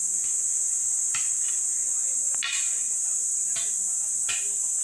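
Steady high-pitched shrilling of an insect chorus in the trees, unbroken throughout, with a few short faint taps under it.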